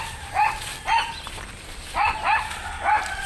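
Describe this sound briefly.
Chicken calls.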